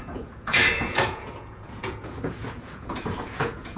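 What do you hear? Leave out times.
Metal clanking, scraping and squeaking from the ATV snow plow's mounting hardware as it is handled and fitted, in a string of irregular knocks, a few leaving a brief ringing tone.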